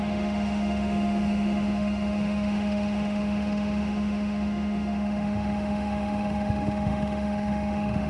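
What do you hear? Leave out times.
Komatsu PC160LC hydraulic excavator's diesel engine running steadily under load with a steady low hum while the boom lowers a concrete pipe into a trench.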